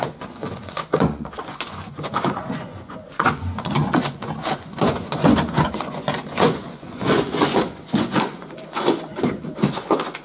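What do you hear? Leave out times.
Masking tape and a fibreglass-and-tape dashboard shell being prised and peeled free of a car's dash opening.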